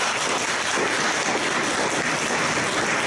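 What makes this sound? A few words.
applause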